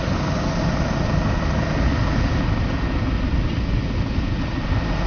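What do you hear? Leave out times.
Steady rumble of travelling along a road in a vehicle.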